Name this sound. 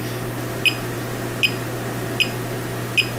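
electronic tick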